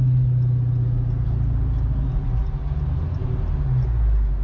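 A Dodge SRT Hellcat's supercharged 6.2-litre V8 running at low revs with a steady deep hum; past the middle its tone drops lower.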